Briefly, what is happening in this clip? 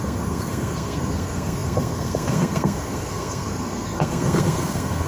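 Honey bees buzzing steadily around an open, crowded nuc hive, a low continuous hum.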